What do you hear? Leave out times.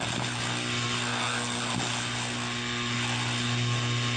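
Electric arc struck between two rod electrodes held in locking pliers, melting cobalt powder on a firebrick. It makes a loud buzzing crackle over a steady electrical hum.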